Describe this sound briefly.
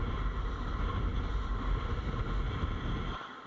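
Wind buffeting a kitesurfer's action-camera microphone in a heavy low rumble that eases off briefly several times, over the steady rush of the kiteboard planing across choppy water.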